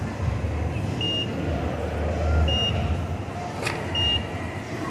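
Self-service fresh orange juice vending machine giving short, high beeps about every one and a half seconds, signalling that the cup of juice is ready to be taken out. A low steady hum runs underneath, with one click a little before the four-second mark.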